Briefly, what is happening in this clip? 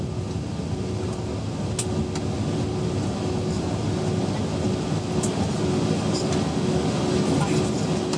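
Cabin noise inside an Airbus A320-232 taxiing with its IAE V2500 engines at idle: a steady low hum with a faint thin whine.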